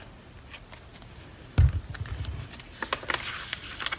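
A single thump about two seconds in, then light paper rubbing and rustling as an envelope is pressed flat by hand onto a cardboard journal cover.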